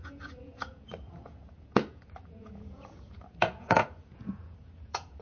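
Small metal shoe polish tin being handled: scattered light clicks and taps of the tin and its lid, with a few sharper knocks, the loudest about two seconds in and two close together past the middle.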